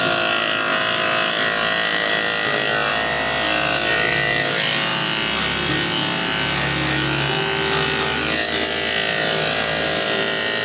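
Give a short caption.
Electric dog grooming clippers with a #10 blade running steadily, shaving through a matted dog coat.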